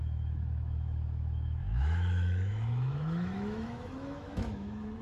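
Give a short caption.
Mercedes-Benz CLS 450's 3.0-litre turbocharged inline-six through a valved cat-back exhaust, idling with a deep steady note.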